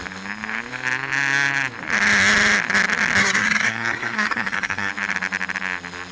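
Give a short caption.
Tricopter's three electric motors and propellers whining, the pitch swooping up and down as the throttle changes.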